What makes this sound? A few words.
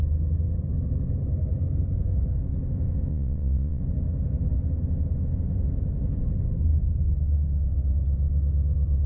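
truck engine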